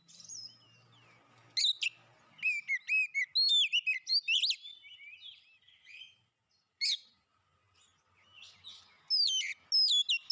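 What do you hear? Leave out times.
Oriental magpie-robin (kacer) singing in bursts of fast, high, varied whistled notes.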